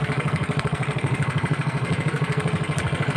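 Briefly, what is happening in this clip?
Small outrigger fishing boat's engine running steadily, close by, with a fast, even chugging beat.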